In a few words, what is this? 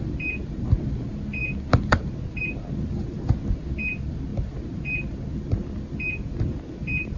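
air conditioner remote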